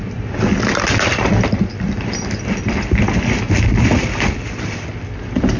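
Rustling, crinkling and knocking of a packed travel bag and its contents being handled and pulled about, loudest about half a second in.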